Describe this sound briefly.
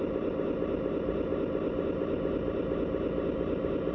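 Engine sound of a 1:16-scale RC military model, running steadily at an unchanging speed.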